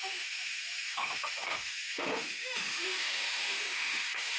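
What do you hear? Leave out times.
Greens and potato pieces sizzling in hot oil in a metal karai (wok), with a spatula scraping and knocking against the pan as they are stirred, giving many short irregular clicks over the steady frying hiss.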